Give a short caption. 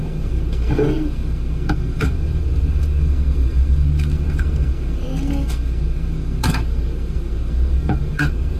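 A fork striking the sides of a glass measuring cup while whisking egg and milk.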